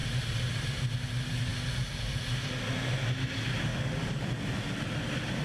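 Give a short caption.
Suzuki sports bike engine pulling at high road speed, buried in heavy wind rush on the microphone.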